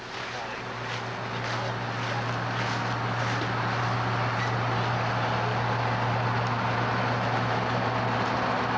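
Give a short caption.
Fire engine running steadily, pumping water to hose lines.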